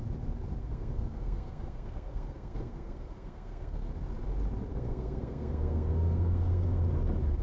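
Road and engine noise inside a car cabin at highway speed: a steady low rumble that swells with a low drone for a couple of seconds past the middle.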